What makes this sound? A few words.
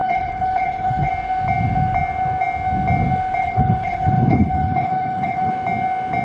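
crossing bell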